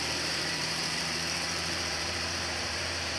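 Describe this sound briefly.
A tractor working a Pöttinger Terradisc disc harrow through soil, with engine noise and scattered metallic rattles and clicks.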